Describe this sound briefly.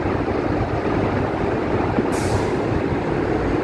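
MAN truck's diesel engine idling close by as a steady low rumble.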